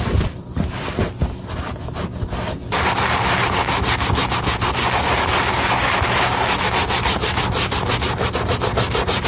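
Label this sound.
scrubbing brush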